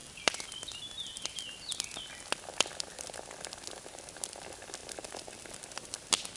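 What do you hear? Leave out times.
Campfire crackling, with sharp pops scattered throughout. Small birds twitter now and then.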